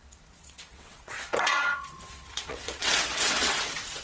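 A sharp clink with a short metallic ring about one and a half seconds in, then a rough, steady scraping hiss as a knife blade is handled.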